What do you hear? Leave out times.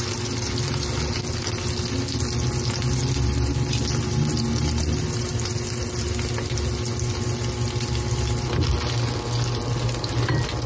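Egg-dipped beef slices frying in hot oil in a pan, sizzling and crackling.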